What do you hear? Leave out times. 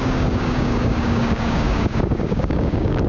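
Motorcycle engine running at road speed under heavy wind rush, its pitch rising and falling as the throttle is rolled on and off.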